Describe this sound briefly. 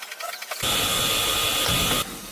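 A4 DTF printer mechanism running.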